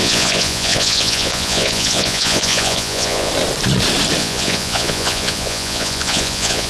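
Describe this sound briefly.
A bear feeding at a bait box: faint crunching and clicking of chewing.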